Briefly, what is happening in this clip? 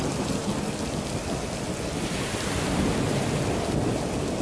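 Rain falling steadily through a thunderstorm, with thunder rolling again and again in low swells.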